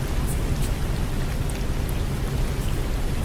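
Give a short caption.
Steady rain, a dense even patter with a low rumble underneath and scattered sharper drop ticks.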